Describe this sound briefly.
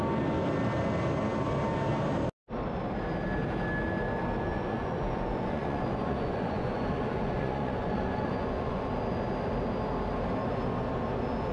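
Steady in-cockpit noise of a KAI T-50 jet trainer in flight: its single F404 turbofan and the rush of air over the canopy, with faint whines that waver slightly in pitch.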